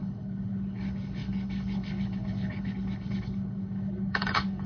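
Felt-tip marker scratching on lined notebook paper in a run of quick back-and-forth strokes, colouring in. Near the end comes one sharp knock, over a steady low hum.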